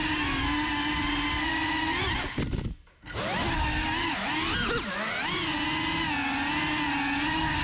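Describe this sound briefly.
GEPRC Cinelog35 ducted cinewhoop drone's brushless motors and propellers whining steadily, the pitch bending up and down with throttle changes.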